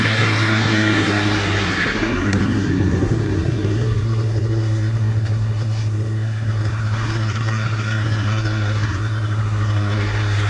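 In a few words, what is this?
snowmobile engine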